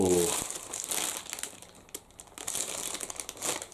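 Plastic snack packaging crinkling as it is handled, in irregular bursts with short pauses between them.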